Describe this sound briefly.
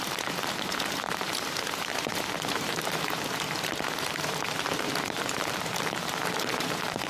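Steady rain falling in bare woodland, with many single drops clicking close by at irregular moments.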